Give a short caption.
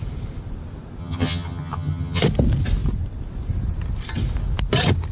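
A steel digging tool scraping and scooping sand from under a concrete sidewalk slab: a quick, irregular run of gritty scrapes and knocks.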